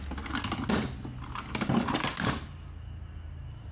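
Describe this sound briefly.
Small die-cast metal toy cars being handled: about nine separate short scrapes, clinks and rustles as they are taken out of a cardboard box and set down.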